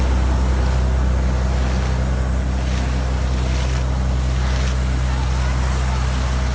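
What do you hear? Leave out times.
Motor water pump running with a steady drone while water gushes out.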